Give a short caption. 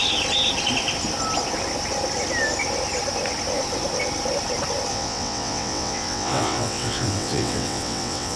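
Forest ambience of scattered bird chirps and calls.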